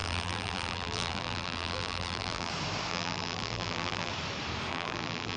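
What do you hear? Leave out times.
Diesel engines of several school buses running, a steady deep hum from the bus parked alongside, as the buses pull out of the loop.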